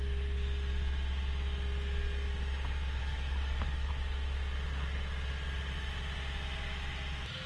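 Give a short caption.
Caterpillar 242D skid steer loader's diesel engine running steadily.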